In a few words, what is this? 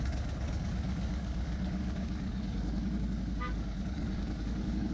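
motorcycle engine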